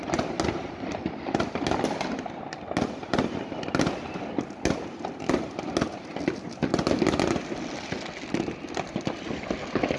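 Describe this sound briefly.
Many fireworks rockets and firecrackers going off all over a city at once: a dense, unbroken run of overlapping bangs and cracks over a continuous background din.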